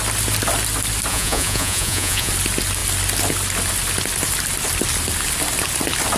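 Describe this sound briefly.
Steady rain falling: a constant hiss with individual drops landing as scattered sharp ticks, over a low rumble.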